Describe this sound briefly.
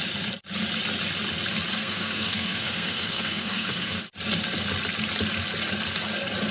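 Sweet potato slices sizzling as they fry in hot oil in a pan.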